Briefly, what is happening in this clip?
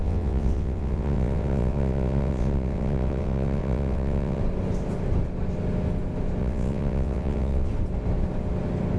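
Mercedes-Benz O530 Citaro city bus heard from inside the passenger cabin while driving: steady low engine and road rumble, with an engine hum that shifts in pitch.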